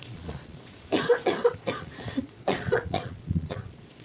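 A person coughing in two short fits of several coughs each, the first about a second in and the second about three seconds in.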